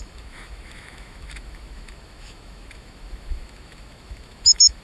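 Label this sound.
dog whistle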